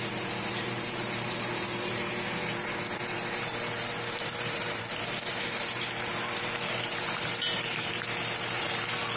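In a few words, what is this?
frying food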